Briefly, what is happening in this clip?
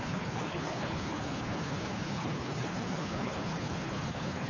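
Muddy floodwater rushing steadily across a road during a flash flood, mixed with rain, making a loud, even roar.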